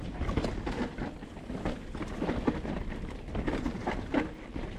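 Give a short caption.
Canyon Strive enduro mountain bike descending a rough trail at speed: tyres rumbling over rocks and roots, with constant irregular clattering and knocking from the chain and frame, and wind on the microphone. The rider calls the bike's noises ugly.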